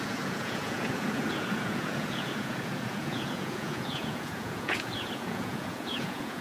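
Outdoor ambience: a steady background hiss with a small bird's short, high chirps repeating about once a second, and one sharp click about four and a half seconds in.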